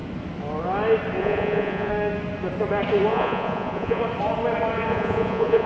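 A voice calling out in long, drawn-out tones, several of them, each rising in pitch at its start.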